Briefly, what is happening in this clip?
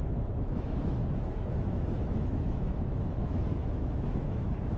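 Steady low rumble of road and wind noise from a moving car.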